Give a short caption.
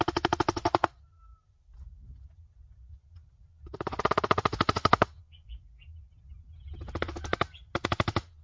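Turkey gobbling.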